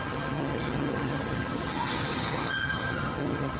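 Running noise inside a moving local electric train, with wheels clicking over rail joints. A brief high-pitched wheel squeal comes about two to three seconds in.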